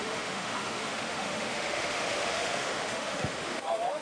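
A vehicle engine idling steadily under indistinct voices, with a single short knock about three and a half seconds in.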